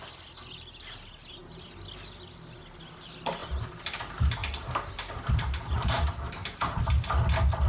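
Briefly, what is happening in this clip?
MZ ETZ 250 single-cylinder two-stroke motorcycle being kick-started.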